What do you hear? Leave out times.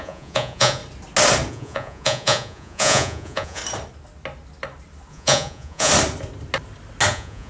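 Hammer blows on the steel parts of an old metal-cutting saw during disassembly.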